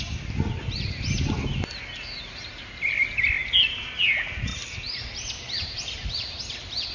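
Birds chirping in a string of short rising-and-falling notes, over a low rumbling noise that drops away about one and a half seconds in. A few soft knocks come later.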